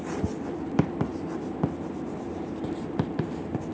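Chalk writing on a chalkboard: a string of short, irregular taps and strokes as letters are written.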